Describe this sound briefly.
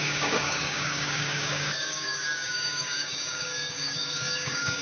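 Electric arc welding: a steady crackling sizzle that drops away briefly a few times between runs, over a low steady hum.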